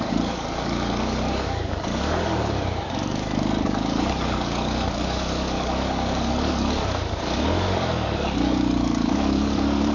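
Bajaj Pulsar 220 motorcycle's single-cylinder engine, heard from the rider's seat while it is ridden over rough dirt. Its pitch keeps rising and falling as the throttle is opened and closed, with steady wind and road rumble underneath.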